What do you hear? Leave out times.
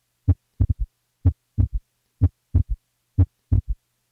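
Heart sounds at the lower left sternal border beating steadily at about 75 a minute.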